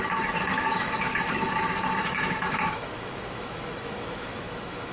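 Hookah water base bubbling as smoke is drawn through it in one long pull on the hose, stopping about three seconds in.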